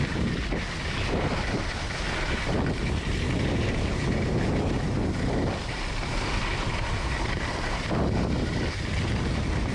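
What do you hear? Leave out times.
Skis running fast down a hard-packed ski slope: wind rushing over the action camera's microphone, with the skis scraping on the snow.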